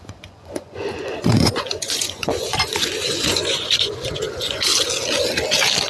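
Apple tree leaves and twigs rustling as branches are pushed through and handled, with scattered irregular clicks and small snaps.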